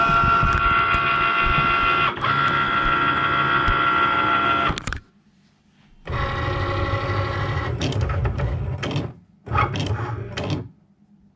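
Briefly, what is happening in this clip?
Cricut Maker cutting machine at work after Go is pressed.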